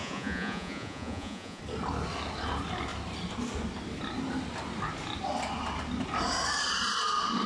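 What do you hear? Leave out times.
Domestic pigs in a crowded pen.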